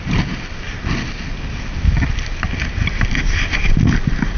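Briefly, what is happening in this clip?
Gusty wind buffeting the microphone in a small boat, with scattered knocks and clunks.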